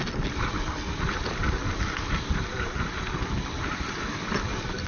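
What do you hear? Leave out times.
A mountain bike riding fast down a dirt singletrack: wind buffeting the microphone and tyres rolling on packed dirt, with frequent small clatters and knocks from the bike over bumps.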